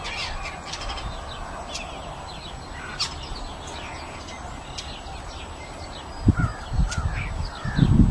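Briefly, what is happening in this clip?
Small songbirds chirping and calling in quick, scattered notes, with a few harsher calls among them. A few low rumbles come and go.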